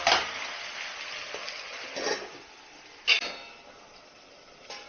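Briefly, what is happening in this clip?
Eggplant pieces sizzling in hot oil in a metal kadhai on high heat, with metallic clinks and clanks as a steel plate lid is handled and the pieces are turned with steel tongs against the pan.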